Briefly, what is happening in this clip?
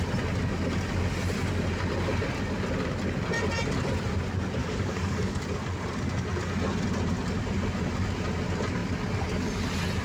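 Steady road and engine noise heard from inside a moving car's cabin in traffic, mostly a low rumble.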